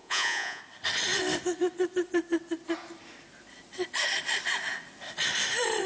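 Stylised stage weeping in Yue opera: an actress's voice makes several sharp gasping inhales, each followed by a wavering, pulsing sob.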